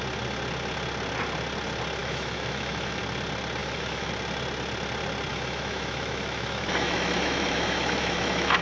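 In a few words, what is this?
engine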